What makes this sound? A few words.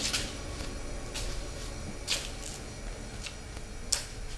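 clicks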